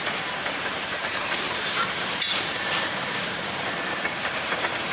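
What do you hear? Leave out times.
Open hopper cars of a long freight train rolling past, their wheels clattering steadily over the rail joints.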